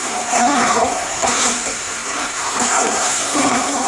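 Flat metal spatula stirring and scraping a watery semolina halwa mixture around an aluminium kadai in repeated uneven strokes, the liquid simmering over a low flame.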